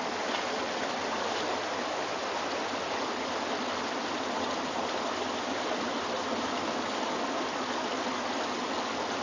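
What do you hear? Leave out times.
Steady rush of running water at a spring-fed aqueduct intake, an even, unbroken sound with no change in level.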